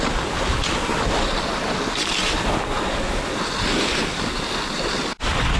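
Cross-country skis hissing along a groomed snow track, with a few short crunches of poles or skis biting the snow, and wind on the microphone. The sound cuts out for an instant near the end.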